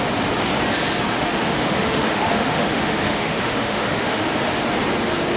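Steady rushing noise of factory machinery on a gas-cylinder heat-treatment furnace line. A faint steady hum joins in about four and a half seconds in.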